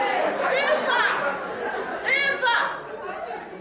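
Speech only: several actors' voices talking over one another, fading near the end.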